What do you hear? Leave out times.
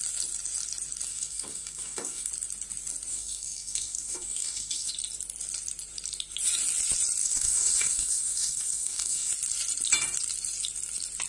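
Ground egusi (melon seed) paste sizzling as it is dropped into hot oil in a pot.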